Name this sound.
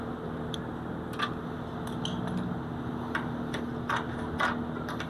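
weld slag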